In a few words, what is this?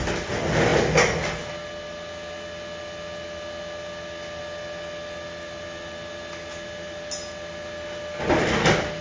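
welding machine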